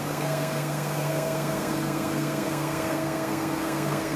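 Mazak Integrex i-200ST multi-axis CNC turning and milling center running a machining cycle behind its closed door: a steady machine hum over a constant spray hiss. About two seconds in, a low tone in the hum starts pulsing about twice a second.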